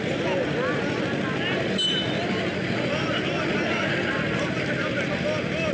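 Crowd chatter: many people talking at once at a moderate, even level. A brief high-pitched sound comes about one and a half seconds in.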